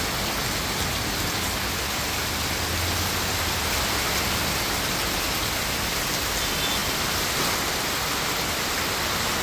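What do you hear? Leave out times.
Heavy tropical downpour: a steady, loud hiss of rain pouring onto the road and pavement.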